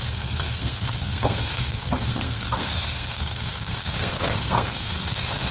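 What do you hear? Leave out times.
Wagyu beef sizzling as it cooks on a very hot surface: a steady frying hiss with scattered crackles.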